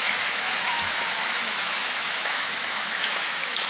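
Audience applause in a large hall, slowly dying away, with a few scattered claps near the end.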